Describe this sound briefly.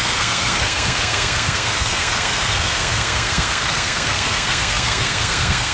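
Heavy rain falling steadily on open water and a thatched roof, an even hiss, over a low continuous rumble of thunder.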